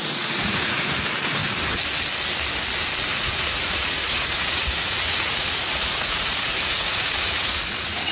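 Hamburger patties topped with cheese slices sizzling in their rendered fat on a Blackstone flat-top griddle: a steady frying hiss.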